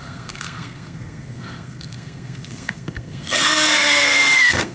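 Cordless drill driving a screw into a wooden plank: one loud run of motor whine lasting just over a second, starting about three and a half seconds in, rising briefly to speed, holding steady, then cutting off sharply. Before it there are only faint handling clicks.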